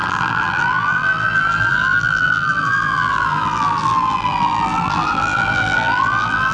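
Several police car sirens wailing at once, their slow rising and falling tones overlapping out of step, over a low rumble.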